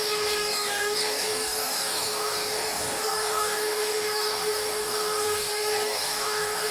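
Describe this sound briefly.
Compact plunge router with a straight bit running and plunge-cutting a mortise in wood, guided by a bushing in a jig. It gives a steady high whine that dips slightly in pitch now and then as the bit takes its cuts.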